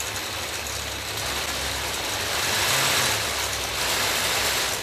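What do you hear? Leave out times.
3D-printed RC tank tracks running on the bench, driven by brushed 540 motors.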